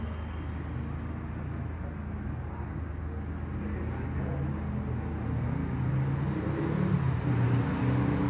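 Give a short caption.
Mercedes-Benz B200 Turbo's turbocharged four-cylinder engine idling steadily, heard against urban background noise with faint voices.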